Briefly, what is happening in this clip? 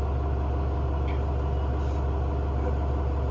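A 2019 New Flyer Xcelsior city bus idling while it stands at a stop, heard from inside the cabin. A steady low engine drone with level hum tones above it stays unchanged throughout.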